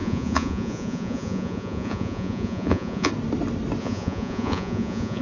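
A few faint, scattered clicks and taps of a clear plastic visor being handled against the side pivot mechanism of an Axxis motorcycle helmet, over a steady low hum.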